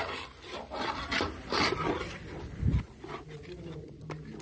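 A metal spatula scraping and stirring through a thick, bubbling mixture in a large iron karahi, in irregular rasping strokes.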